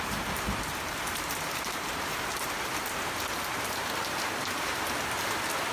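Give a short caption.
Steady rain falling on garden plants and roofs.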